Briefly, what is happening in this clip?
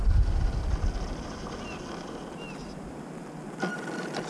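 Radio-controlled car driving off across rough asphalt.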